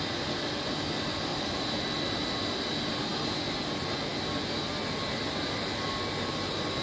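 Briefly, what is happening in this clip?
Chiller plant room machinery running: a Trane screw-type chiller's compressor and the circulating pumps. The result is a steady rush with a few high, steady whining tones over it, unchanging throughout.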